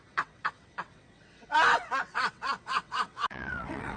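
A person laughing in short, quick snickers, about four or five a second, in two runs with a short pause between them. About three and a half seconds in, it cuts to steady outdoor background noise.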